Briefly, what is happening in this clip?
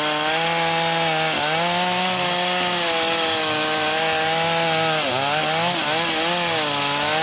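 Two-stroke chainsaw at full throttle ripping lengthwise along a log of very hard wood.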